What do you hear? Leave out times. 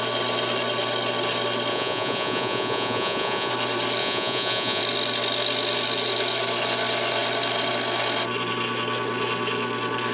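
Drill press running with an end mill in the chuck, cutting into a diecast metal part.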